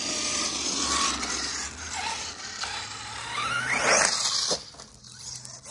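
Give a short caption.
Arrma Mojave 8S RC truck on 6S batteries, its brushless electric motor whining and rising and falling in pitch with the throttle.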